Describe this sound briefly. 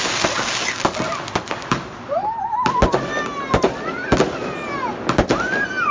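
Fireworks going off.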